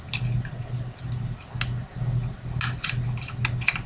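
Small clicks and snaps of fingers and scissors working at the plastic tag fastener on a small plastic ring, with one sharper snap just before three seconds in, over a low hum that pulses about three times a second.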